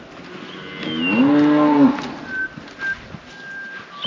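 A cow mooing once: a single long call of about a second whose pitch rises at the start and falls at the end.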